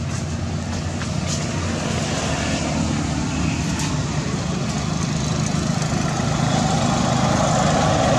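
A motor vehicle engine running steadily, growing louder toward the end, with a few faint clicks.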